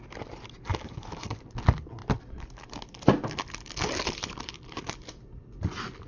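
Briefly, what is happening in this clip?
Foil wrappers of 2020 Topps Finest baseball card packs crinkling and tearing in irregular bursts as the packs are torn open.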